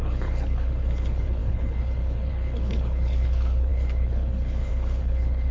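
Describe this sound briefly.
Steady low mechanical rumble with a constant hum, and a few small clicks and rustles of handling.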